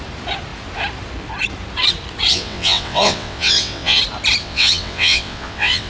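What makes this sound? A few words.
monkey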